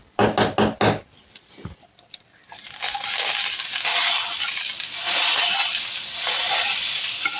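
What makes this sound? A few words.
cooking sizzle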